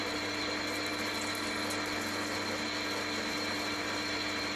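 Chester bench metal lathe running steadily, its motor and gear train giving an even hum with a constant whine, while a parting tool cuts into the turning workpiece.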